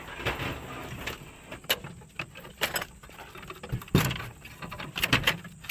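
Scattered metallic clinks and knocks of hand tools and parts being worked loose from an old car's engine bay, irregular, with a few sharper knocks in the second half.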